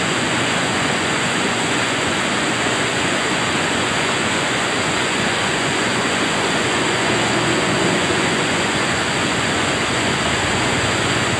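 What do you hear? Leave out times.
Rocky stream rapids: water rushing and churning over boulders, a steady full whitewater rush.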